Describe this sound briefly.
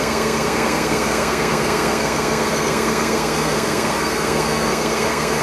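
Steady mechanical drone of the machinery augering wheat out of a hopper-bottom grain trailer: an even, unchanging hum with a fixed pitch.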